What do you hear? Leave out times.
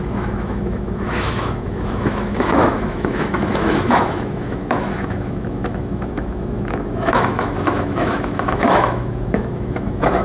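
Plastic shrink-wrap being slit with a knife and torn off a cardboard box, crinkling and rustling in irregular spurts, with a couple of sharp knocks.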